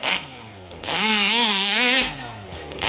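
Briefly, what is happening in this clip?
Two-stroke gas engine of a Taylor RC 71 Supreme RC car revving in repeated bursts, its pitch rising and falling with the throttle.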